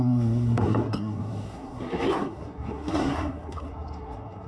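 A man's long, slightly falling "mmm" of appreciation while chewing, with a sharp click of a spoon on a ceramic bowl about half a second in, then two short scraping rustles.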